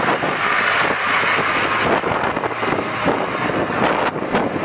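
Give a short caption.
International 2510 tractor's gas engine running as the loader tractor drives about on gravel, with wind buffeting the microphone.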